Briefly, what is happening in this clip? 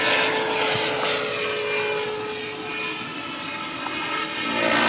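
Radio-controlled model helicopter flying overhead: a steady high whine from its motor and rotors. The sound sweeps and shifts in tone as it moves about the sky.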